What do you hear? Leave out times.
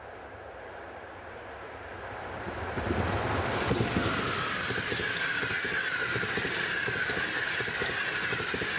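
A passenger train hauled by an EP07 electric locomotive approaches and passes at speed.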